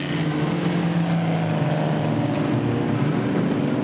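Several speedway stock car engines running together as the pack races around the dirt oval, a steady, overlapping engine note with several pitches.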